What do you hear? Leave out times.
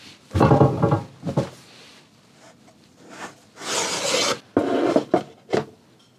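Book press being opened and the pressed paper signatures handled: several bursts of rubbing and sliding.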